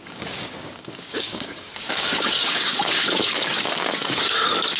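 Water spraying from a battery-powered Zodi portable shower pump and splashing onto a person and into the buckets below. There are scattered splashes at first, and the spray is steadier and louder from about one and a half seconds in.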